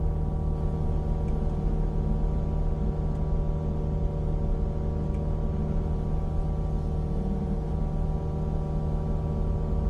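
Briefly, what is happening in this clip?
Engine of land-clearing heavy machinery running steadily at a constant speed while trees are knocked down and pushed into piles.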